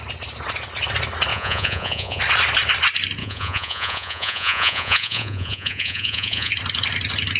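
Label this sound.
motorcycle engine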